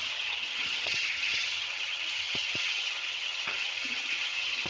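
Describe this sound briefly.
Marinated chicken leg pieces sizzling in hot oil in a nonstick kadhai over a high flame as they are laid in one after another.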